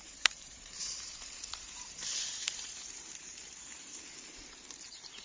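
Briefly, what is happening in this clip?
Fish fillets sizzling over a charcoal grill.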